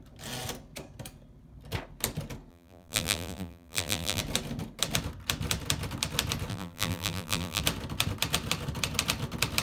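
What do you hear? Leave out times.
1953 Smith Corona Skyriter manual typewriter.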